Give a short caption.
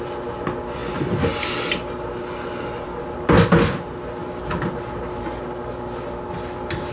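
Scattered clicks and clacks of an AR-15 pistol being handled, with parts snapping, sliding and scraping.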